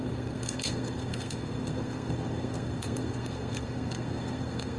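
Clear tape and loose-leaf paper being handled as the tape is pressed down along the paper's edge: a few faint, scattered ticks and crinkles, the sharpest about a second in, over a faint steady hum.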